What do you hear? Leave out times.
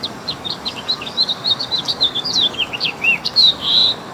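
A small songbird chirping over a steady background rush with a low hum.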